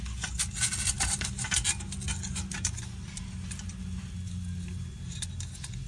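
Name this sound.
circuit board handling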